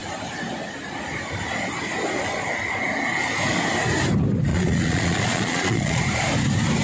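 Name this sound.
wind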